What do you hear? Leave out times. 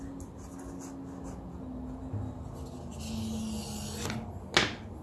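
A knife cutting and scraping through blue polystyrene foam board, in scratchy strokes. Sharp knocks of tools being handled come between them.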